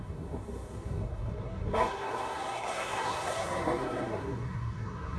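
Freight train's diesel locomotive rumbling past and sounding its horn in one long blast starting about one and a half seconds in; the horn's pitch drops as the locomotive goes by, and it cuts off about a second before the end, leaving the rumble and rattle of the freight cars rolling past.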